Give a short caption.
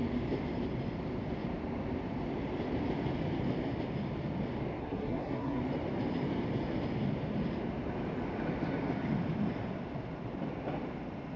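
Passenger coaches of a departing SBB InterRegio train, hauled by an Re 460 electric locomotive, rolling past with their wheels running on the rails.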